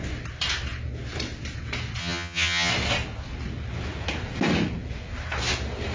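Scattered rustling, scraping and clicking of objects being handled, in a series of short, irregular noises; the loudest is a brief rustle about three quarters of the way through.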